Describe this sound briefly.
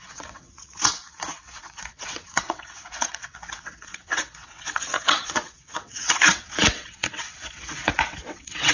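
Cardboard backing of a plastic blister pack being torn off by hand in irregular rips and crackles with short pauses, the clear plastic blister crinkling as it is pulled free.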